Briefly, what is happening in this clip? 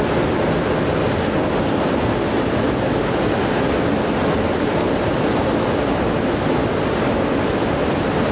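Thyssen escalator running while being ridden downward: a steady, even noise of the moving steps and drive, with no distinct clicks or rhythm.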